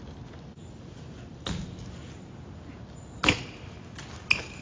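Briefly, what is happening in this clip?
BMX bike knocking and clattering as it is ridden through street tricks: a string of sharp knocks.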